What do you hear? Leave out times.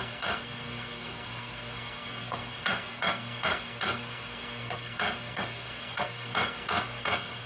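Small hammer tapping a steel taper pin home into a lathe gearbox gear and shaft.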